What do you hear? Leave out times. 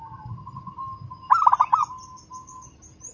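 Zebra dove singing: bursts of quick staccato coos.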